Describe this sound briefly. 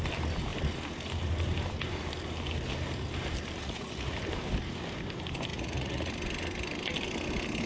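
Diamondback Atroz 3 mountain bike rolling along a dirt singletrack: steady tyre noise on the dirt, with frequent short clicks and rattles from the bike over bumps and roots. A low rumble of wind on the microphone runs under it.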